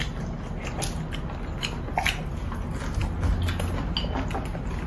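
People chewing and biting into sauced fried chicken: soft, scattered mouth sounds with small clicks.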